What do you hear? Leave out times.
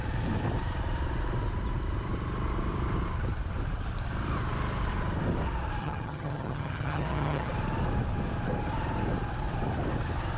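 Motor vehicle running on the move, a steady noisy drone with a wavering engine whine.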